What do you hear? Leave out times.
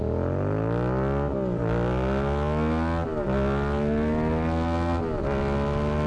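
2018 Yamaha MT-09's 847 cc inline-three engine accelerating hard up through the gears.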